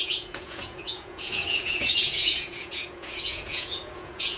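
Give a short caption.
Electric arc welding on a steel cage frame.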